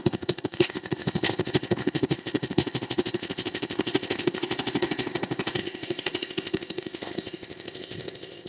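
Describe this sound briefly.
A motor engine running steadily with a fast, even pulse.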